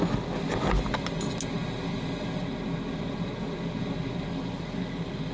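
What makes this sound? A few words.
hum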